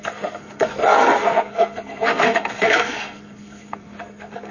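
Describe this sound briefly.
A small storage box for miniatures being handled by hand: bursts of rubbing and scraping as it is opened and closed on a tabletop, with a few sharp knocks. A steady low hum runs underneath.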